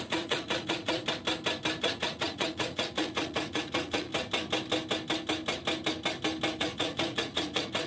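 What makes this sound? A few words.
hydraulic breaker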